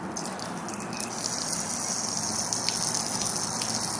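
Water from a garden hose falling in a steady stream onto a flat board and splashing as it runs off, an even rain-like hiss.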